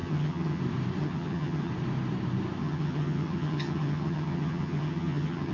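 Steady low mechanical hum of room equipment, with a single sharp click about four seconds in.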